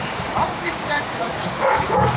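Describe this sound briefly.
A dog barking in single short barks, spaced irregularly.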